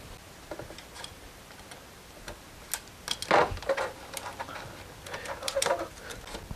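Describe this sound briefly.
Hard plastic battery-charger case and hand tools being handled on a workbench: scattered light clicks and knocks.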